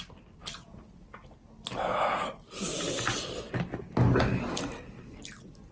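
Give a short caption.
Small wet mouth clicks of chewing.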